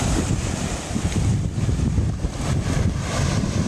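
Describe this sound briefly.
Wind noise rumbling on the microphone over small waves washing up onto a sandy beach.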